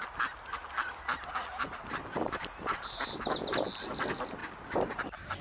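Canada geese with their goslings calling: a run of short honks and clucks, with a high chirping trill about two and a half seconds in.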